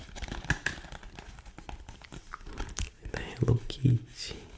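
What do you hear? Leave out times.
A toothbrush's plastic blister pack crinkling and crackling as it is handled and torn open, with irregular sharp clicks and snaps throughout.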